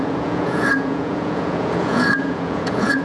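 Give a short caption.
A steady mechanical hum.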